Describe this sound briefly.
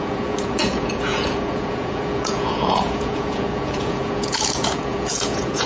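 Scattered crisp crunches and crackles of a whole deep-fried ponyfish (hiiragi, fried without batter) being pulled apart and eaten, over a faint steady hum.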